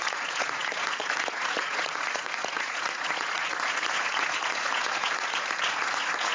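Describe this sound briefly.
Audience applauding steadily: a dense mass of many hand claps.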